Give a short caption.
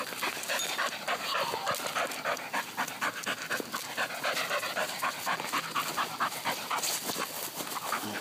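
A dog panting in quick, even breaths, fairly quiet, throughout.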